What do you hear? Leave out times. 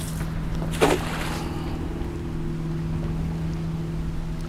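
A cast net is thrown.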